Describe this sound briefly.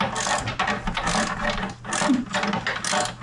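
Hand tools at work on a mini bike being assembled.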